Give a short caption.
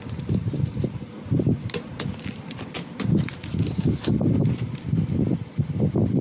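Clear plastic packaging crinkling and rustling in irregular bursts as it is handled and opened, with many sharp clicks and taps among the rustles.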